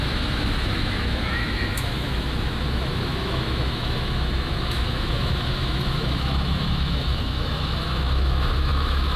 三隆宮, Hsiao Liouciou Island - In the square
In the square, in front of the temple